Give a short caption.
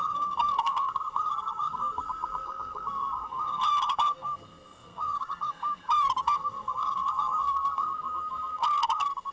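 Zebra dove (perkutut) singing.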